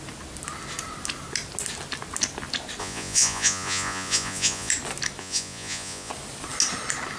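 Newborn kitten suckling milk from a nursing bottle: faint, irregular wet clicks and smacks of its mouth working the nipple, several a second, with a few sharper ones standing out.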